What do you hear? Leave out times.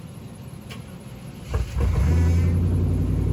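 Chevrolet OBS pickup's engine cold-starting in about 15 degrees.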